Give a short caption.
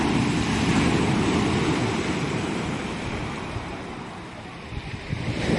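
Heavy storm surf on a pebble beach: waves breaking and washing up and back over the stones.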